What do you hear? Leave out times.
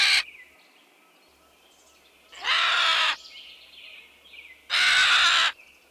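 Vulture giving harsh, rasping calls.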